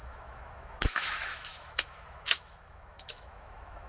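.22 rimfire rifle firing a single shot: one sharp crack about a second in. A few lighter clicks follow over the next two seconds.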